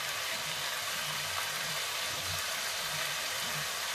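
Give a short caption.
Chopped vegetables frying in oil in a kadai, giving a steady sizzle.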